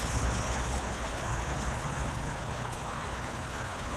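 Road traffic noise as a BKM 321 trolleybus pulls in close to the kerb: a broad rush of tyre and road noise over a steady low hum, easing slightly in level.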